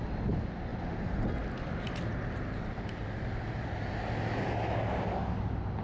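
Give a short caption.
Road traffic passing on a city street.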